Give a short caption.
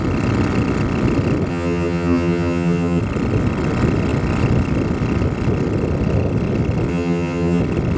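Riding rice transplanter's engine running steadily as the machine plants its way across a flooded paddy.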